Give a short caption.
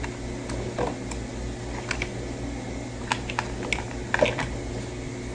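Hard plastic toy parts clicking and knocking as pink plastic wheels are pushed onto the axles of a toy cart.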